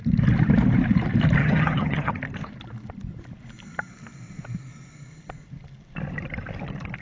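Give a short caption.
Scuba diver breathing through a regulator, heard underwater.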